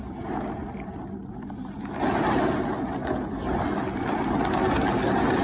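Heavy rain pouring in strong, gusting storm wind, with wind rumble on the microphone; it grows louder about one and a half seconds in.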